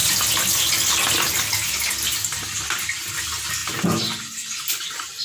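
Soaking water and cut potato strips poured from a plastic bowl into a plastic colander over a sink, the water splashing and running off as the fries are drained. A short knock comes about three and a half seconds in, and the pouring cuts off abruptly shortly before the end.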